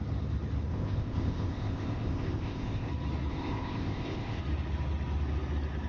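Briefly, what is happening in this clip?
Pakistan Railways GEU-40 diesel-electric locomotive pulling a passenger train away from a stop, its engine under load giving a heavy low rumble with a faint steady whine, as the coaches roll past on the rails.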